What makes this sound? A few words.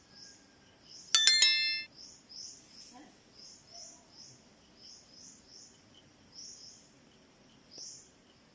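chirping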